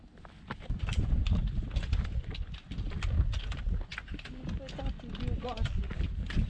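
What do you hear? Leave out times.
Footsteps and the metal tips of trekking poles clicking and knocking irregularly on a rocky trail.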